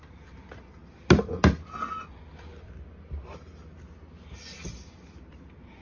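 A 10-inch car-audio mid-bass speaker being turned over by hand on a glass counter: two sharp knocks close together about one and a half seconds in, then a couple of lighter knocks and handling noise.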